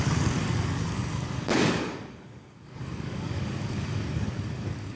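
Firework rockets bursting in the air: one sharp, loud bang a little under two seconds in and a second right at the end, over a steady rushing noise.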